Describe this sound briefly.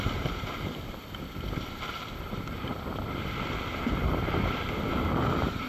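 Wind rushing over the microphone of a skier's camera during a fast off-piste descent, mixed with skis sliding on snow.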